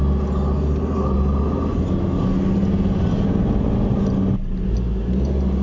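Ford four-wheel drive's engine running steadily, heard from inside the cab while it drives slowly along a sand track. About four and a half seconds in, the sound dips briefly and its engine note changes.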